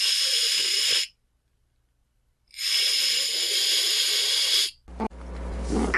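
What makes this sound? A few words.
cat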